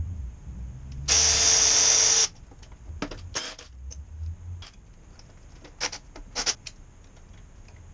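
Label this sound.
power tool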